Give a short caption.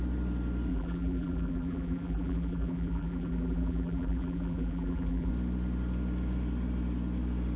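Kubota B2601 compact tractor's three-cylinder diesel engine running steadily at constant speed while driving.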